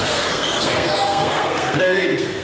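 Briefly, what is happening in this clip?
Live game sound in a crowded gym: a basketball being dribbled on the hardwood court, with sneakers and knocks, under a steady hubbub of many crowd voices, all echoing in the hall.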